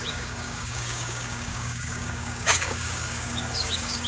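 Metal spatula working under burger patties on a charcoal grill grate as they are flipped, with one sharp clack about two-thirds of the way through. A steady low hum and faint insect chirping run behind it.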